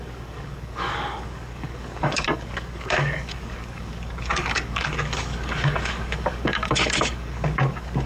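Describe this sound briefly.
Scattered clinks, knocks and rattles of tin cups and bottles being handled and set out on a table, coming at irregular intervals over a low steady background hum.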